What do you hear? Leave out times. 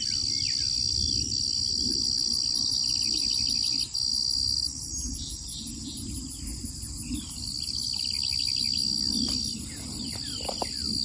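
Insects buzzing in a steady high-pitched drone that breaks off and starts again several times, with birds calling in quick, repeated falling notes, over a low steady rumble.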